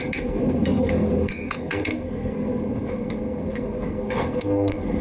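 Stick-welding electrode touched and scratched against a steel plate to strike an arc, giving many sharp, irregular clicks and brief crackles over a steady low hum.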